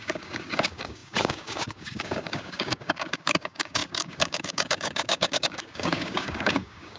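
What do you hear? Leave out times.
Screwdriver work on the plastic heater case.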